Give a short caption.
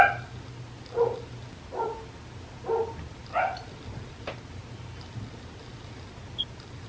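Pet dogs barking.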